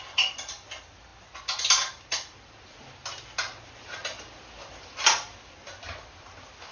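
Irregular small metal clicks and clinks, a dozen or so sharp ones of varying loudness, as hardware and tools are handled and fitted on the steel frame of an electric log splitter during assembly.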